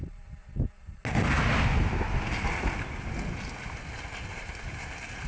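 Demolition charges detonating at the base of a tall factory chimney: a sudden explosive blast about a second in, followed by a long rumble that slowly fades.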